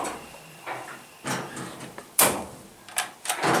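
Metal doors in an elevator cab knocking and clicking, with one sharp clack about two and a half seconds in, then a louder sliding sound near the end.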